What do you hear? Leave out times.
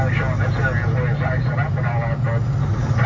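Steady low drone of a semi-truck's engine and road noise heard inside the cab at highway speed, with people talking over it throughout.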